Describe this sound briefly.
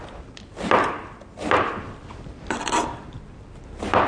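Knife chopping eggplant into cubes on a plastic cutting board: about seven sharp knocks at uneven intervals as the blade cuts through and hits the board.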